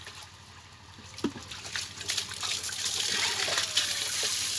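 A stream of water pouring onto live fish in a woven bamboo basket, splashing over them. It starts faint with a single knock about one and a half seconds in, then becomes a steady gush from about two seconds in.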